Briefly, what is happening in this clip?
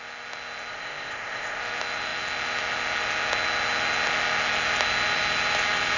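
Cessna 182 Skylane's engine and propeller drone during the climb-out.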